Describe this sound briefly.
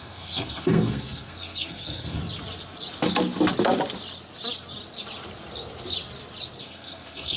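Birch logs thrown down from a truck bed land on a log pile with wooden knocks, about five of them at uneven intervals, the later ones loudest. Small birds chirp continually behind them.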